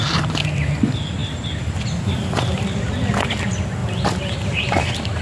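Outdoor background with birds chirping now and then over a low steady hum, and footsteps at an even walking pace.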